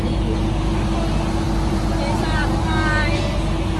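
A moored motor yacht's engine running steadily at idle: a constant low rumble with a steady hum, with faint voices over it.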